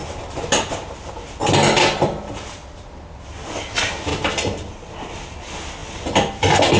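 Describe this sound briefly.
Firebricks being set into the bottom of a steel oil barrel: irregular knocks, scrapes and clanks of brick on brick and against the barrel's metal wall.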